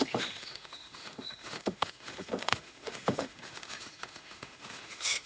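Irregular light clicks and knocks of a die-cast toy jeep being handled and tested.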